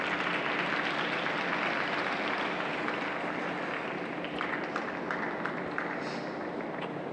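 Light applause from a small crowd, a dense patter of claps that thins out after a few seconds, followed by a handful of louder single claps about halfway through.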